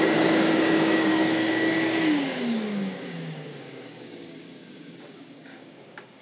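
Vacuum cleaner running steadily, then switched off about two and a half seconds in: its motor whine falls in pitch as it winds down, and the sound fades away.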